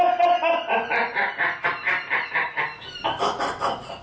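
A person laughing in a long run of short, rapid pulses, about four or five a second, with a brief break near the end before the laughter picks up again.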